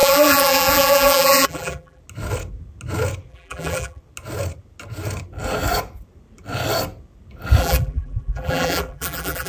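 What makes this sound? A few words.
sanding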